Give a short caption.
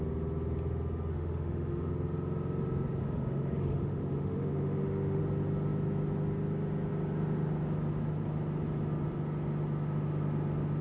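Turbocharged Scion FR-S's flat-four engine heard from inside the cabin while driving, over tyre and road noise.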